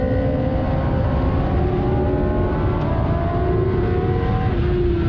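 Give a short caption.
Modlite modified race car's engine heard from inside the cockpit at racing speed.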